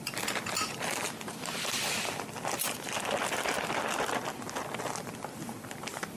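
Clear plastic zip-top bag crinkling as it is handled, a run of small crackles that is busiest a little past the middle.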